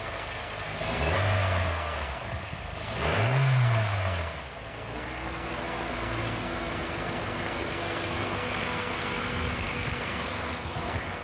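Honda 1.5-litre i-VTEC four-cylinder petrol engine idling, revved briefly twice about one and three seconds in, the second rev higher and louder, then settling back to a steady idle.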